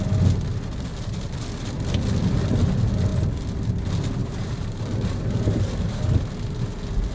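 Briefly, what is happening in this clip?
Steady rain falling in a thunderstorm, with a low rumble that swells and fades throughout.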